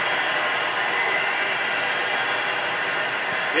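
Steady murmur of a hockey arena crowd from a TV broadcast, played through the television's speaker and picked up by a phone, which gives it a thin, hissy sound.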